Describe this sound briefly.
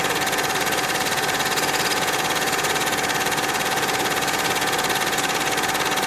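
A steady mechanical whirring hum with a constant high tone over hiss, unchanging throughout.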